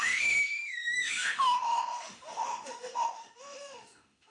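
A toddler squealing and laughing loudly: a high shriek in the first second or so, then lower, drawn-out laughing calls that die down near the end.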